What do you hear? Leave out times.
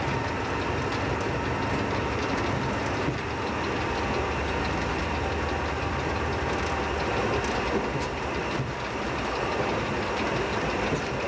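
A train's engine running steadily under way, heard from inside the driving cab, over wheel-on-rail running noise.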